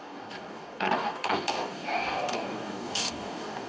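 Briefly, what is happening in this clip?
Cutlery clinking and knocking against dishes while people eat: scattered short clicks.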